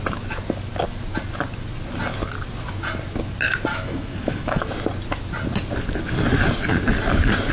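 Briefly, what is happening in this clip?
Fork and serrated knife clicking and scraping against a ceramic plate while cutting a soft pastry, mixed with chewing.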